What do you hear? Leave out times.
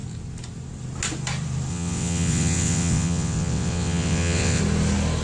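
Yamaha Mio Sporty scooter's kick-starter kicked over several times.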